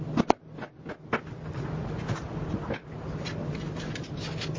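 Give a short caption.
Scattered knocks, taps and clicks as sapelli door rails, stiles and steel bar clamps are handled and fitted together during a glue-up, over a faint steady hum.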